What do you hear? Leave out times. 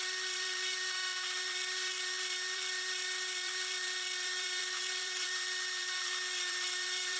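Dremel rotary tool running at high rpm through a flex-shaft handpiece, its inverted-cone bit carving grooves into a Glock 19's polymer frame: a steady high-pitched whine that holds one pitch.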